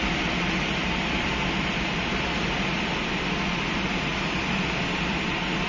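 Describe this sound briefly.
Tunnel car wash machinery running steadily as a car is conveyed out of the exit: a loud, even rushing noise over a low hum.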